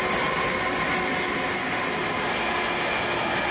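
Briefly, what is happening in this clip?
Electric-hauled intermodal freight train passing close by: a long rake of pocket wagons carrying semi-trailers, wheels rolling on the rails with a loud, steady noise.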